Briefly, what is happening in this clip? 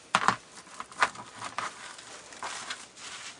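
Red deco mesh with shiny metallic strands crinkling and rustling as it is bunched by hand and pushed onto a wire wreath frame, in uneven spurts with a few sharper crackles.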